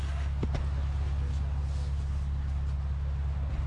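An engine running steadily with a low rumble, with a few faint clicks over it.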